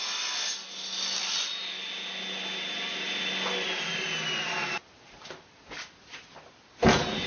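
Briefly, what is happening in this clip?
Table saw running and cutting mitres through old hardwood fence-post timber on a crosscut sled, in two separate runs.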